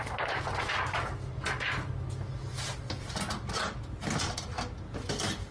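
Scattered rustles, light knocks and clicks from handling the film and screen on a worktable, over a low steady hum.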